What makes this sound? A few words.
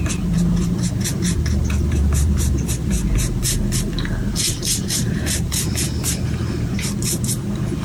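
paintbrush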